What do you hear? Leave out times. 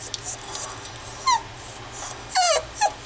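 Long-haired miniature dachshund puppy whining and yelping in a quick run of short, high calls that each drop in pitch.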